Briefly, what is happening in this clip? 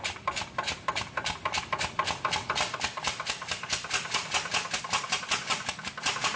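Two-stroke weed eater engine converted to run on compressed air, running with a fast, even clacking and puffing: each beat is the slam valve being knocked open and letting a burst of air into the cylinder.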